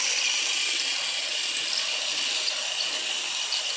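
Battery-powered TrackMaster Thomas toy engine running along plastic track: the steady whirring hiss of its small motor and gears, with a few light clicks from the wheels over the track.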